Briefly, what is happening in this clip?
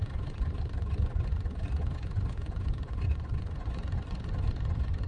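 Boat engine running steadily at slow trolling speed, a low drone with a faint steady whine above it.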